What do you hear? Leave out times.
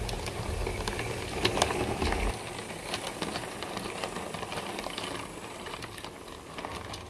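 OO-gauge model train rolling along the track: the wheels click and rattle irregularly over rail joints and pointwork.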